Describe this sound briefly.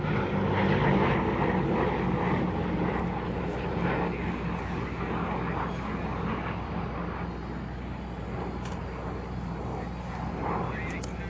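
P-38 Lightning's twin Allison V-12 piston engines and propellers droning steadily in flight.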